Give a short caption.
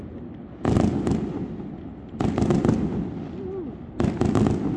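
Fireworks going off.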